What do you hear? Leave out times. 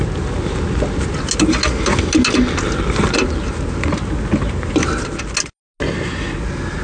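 Scattered sharp metallic clicks and clinks in small clusters: a hand ratchet wrench being worked to tighten the water pump's mounting bolts.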